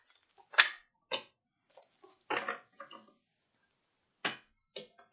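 Tarot cards being shuffled and slapped down on a table: a handful of short, sharp card sounds, a second or so apart.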